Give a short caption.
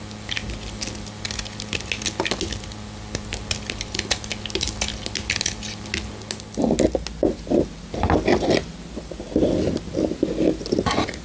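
Snap-off utility-knife blade cutting and shaving dry bar soap: crisp, irregular crackling and scraping as flakes break off.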